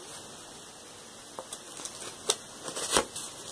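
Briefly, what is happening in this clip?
Paper sticker being peeled from its backing sheet by hand: scattered soft crinkles and small clicks of paper.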